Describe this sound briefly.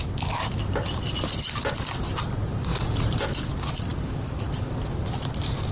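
Scissors snipping through the rim of a thin plastic container lid, trimming it into a ring.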